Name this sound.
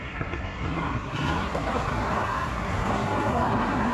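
car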